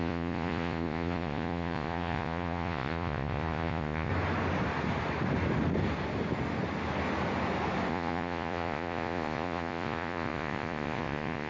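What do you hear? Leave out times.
Steady traffic noise with engine hum.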